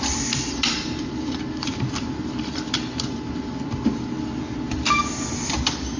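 ATM cash slot at work. Its shutter motor whirs open with a couple of clicks. A short beep sounds about five seconds in, and the motor whirs again near the end as the slot closes on the inserted banknotes.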